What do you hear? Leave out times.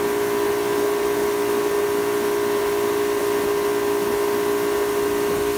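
Boat engine running steadily under way, its hum mixed with wind buffeting the microphone and water rushing past the hull.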